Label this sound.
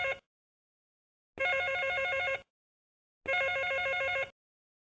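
telephone bell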